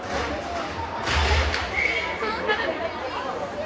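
Ice hockey rink ambience: scattered voices and chatter echoing in the arena over a steady background noise, with a few short scraping noise bursts, the loudest about a second in.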